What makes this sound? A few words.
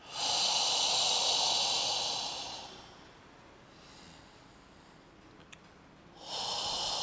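breathing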